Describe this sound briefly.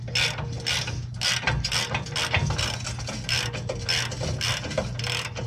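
Hand ratchet wrench clicking as a bolt is turned under the front end of a 2000 Toyota 4Runner.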